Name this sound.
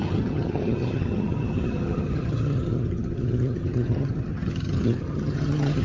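motorcycle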